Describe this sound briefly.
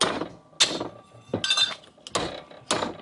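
A hammer beats a 1/8-inch aluminium bar clamped in a bench vise, bending it into shape.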